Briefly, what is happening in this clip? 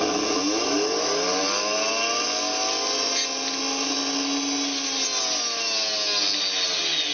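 Brushed motor, its windings and commutator damaged, running hard with a hissing crackle of commutator sparking.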